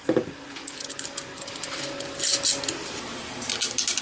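Hands handling a motor controller and its plastic mounting adapters while fitting screws and nuts: a dull knock just after the start, then a few light, sharp clicks of metal screws against plastic, about two and a half seconds in and again near the end.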